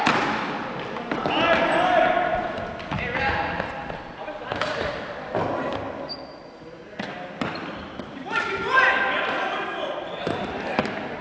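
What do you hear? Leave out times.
Ball hockey play on a hardwood gym floor: plastic sticks clacking and the ball knocking against the floor and sticks, many sharp knocks throughout, echoing in the hall, with players' voices calling out between them.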